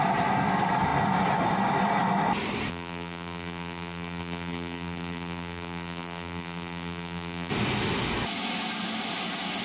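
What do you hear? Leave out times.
LMS Black Five 4-6-0 steam locomotive standing at a station platform, with steam hissing steadily from it and people talking nearby.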